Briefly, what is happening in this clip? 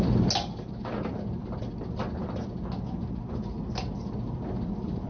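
Scattered clicks and light knocks of a screwdriver and plastic parts as wires are disconnected from an air compressor's pressure-switch box.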